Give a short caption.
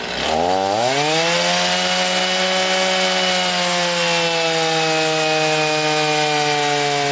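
Echo CS-501P 50cc two-stroke chainsaw engine running on a chainsaw dyno. It idles.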